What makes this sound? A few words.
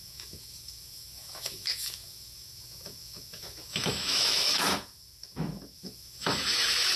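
pressurized nozzle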